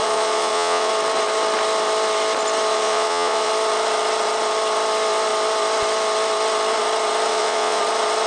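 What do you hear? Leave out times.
Concrete mixer truck running with its drum turning, a steady mechanical whine of several level tones.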